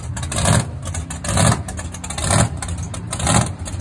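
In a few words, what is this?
truck engine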